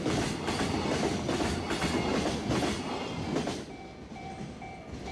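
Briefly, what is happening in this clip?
Container wagons of a long freight train passing at speed, the wheels clattering loudly and rapidly over the rail joints.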